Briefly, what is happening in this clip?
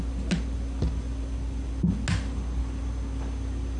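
Sharp plastic clicks and snaps, about two dozen in uneven succession.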